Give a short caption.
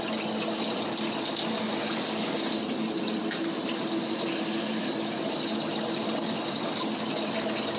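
Turtle aquarium's filter return pouring water into the tank, a steady splashing rush over a low steady hum from the pump motor, with a few brief ticks.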